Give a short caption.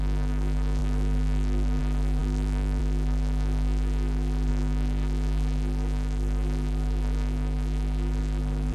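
Loud, steady electrical mains hum with a dense stack of even overtones, unchanging throughout.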